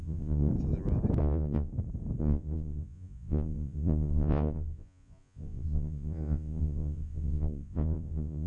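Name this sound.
wind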